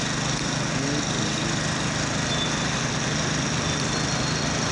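Steady background noise of a large outdoor crowd standing quietly, over a constant low hum, with a couple of faint clicks.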